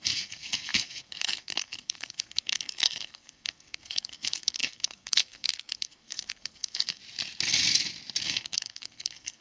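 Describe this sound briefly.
Thin clear plastic bags crinkling and tearing as they are opened, in several busy bouts of rustling. Small plastic building-brick pieces click and rattle as they are tipped out and handled on a paper plate.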